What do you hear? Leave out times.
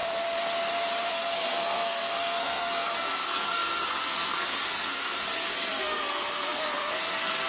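Ego 56-volt 16-inch brushless battery chainsaw spinning up with a rising whine and cutting through a cherry log, its pitch sagging a little as the chain bites.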